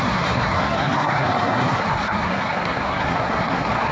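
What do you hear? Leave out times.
Iveco Stralis truck's Cursor 13 straight-six diesel running steadily.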